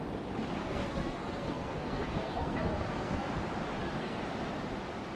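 Ocean surf washing in, foam rushing over the sand and around the boat, with wind on the microphone.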